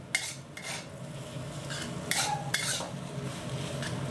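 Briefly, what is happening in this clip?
A metal spatula scrapes and clanks against a wok as chilled, cooked rice with egg and pork is stir-fried and broken up.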